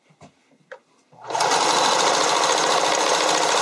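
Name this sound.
sewing machine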